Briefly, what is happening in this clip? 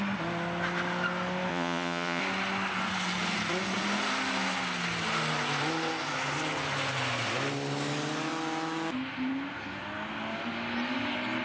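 Rally car engines revving hard and dropping back again and again as the cars accelerate, shift gear and brake through the corners, with several cars passing in turn.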